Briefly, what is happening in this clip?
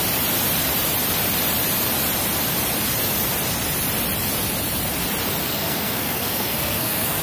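Steam locomotive LMS Princess Coronation Class 6233 'Duchess of Sutherland' starting away with its cylinder drain cocks open, a loud steady hiss of steam.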